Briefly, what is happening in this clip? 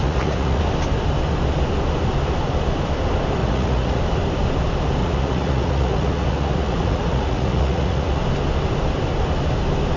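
Steady rushing cabin noise of an Airbus A320 flight deck in flight during descent: airflow and air conditioning, even and unbroken, heaviest in the low range.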